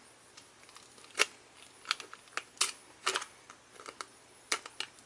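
Irregular sharp clicks and ticks of a metal nail file prying the metal staples out of a clear plastic blister pack.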